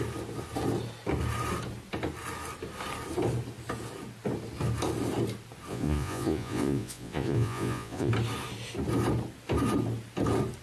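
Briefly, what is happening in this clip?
A hand threading die with a 1.75 mm pitch, in a die stock, cutting a thread on a metal rod held in a vise, run dry without lubrication.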